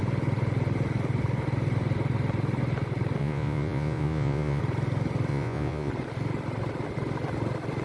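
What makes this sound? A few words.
diesel engine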